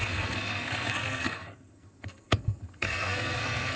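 Electric mini food chopper running, its blades chopping cabbage. It stops for about a second near the middle, a few sharp clicks sound, and then it runs again.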